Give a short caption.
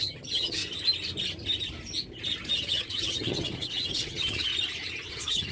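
A flock of caged budgerigars chattering and chirping continuously, many birds calling over one another in a dense warble.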